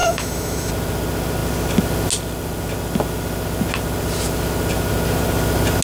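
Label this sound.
cat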